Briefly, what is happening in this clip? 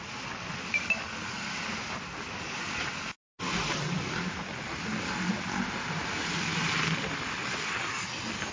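A road vehicle on the move.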